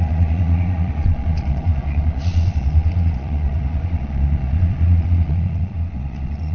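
Ferromex diesel freight locomotives moving slowly, their engines giving a deep steady rumble. A single knock comes about a second in, and a short hiss of air about two seconds in.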